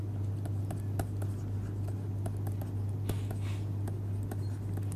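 Pen writing: faint scratching strokes and light ticks of the tip on the writing surface, over a steady low hum.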